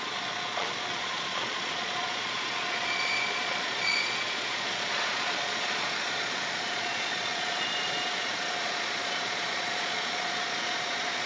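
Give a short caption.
JR East HB-E300 series hybrid diesel train arriving at the platform, its diesel generator engine and equipment running with a steady drone.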